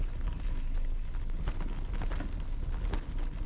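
Wind buffeting the microphone of a camera on a moving bicycle, a loud steady low rumble, with frequent small clicks and rattles from the bike running over a rough dirt towpath.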